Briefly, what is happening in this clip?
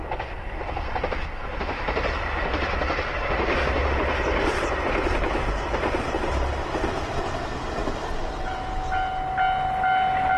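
JR Shikoku 2000 series diesel multiple unit running over a bridge with a steady rumble.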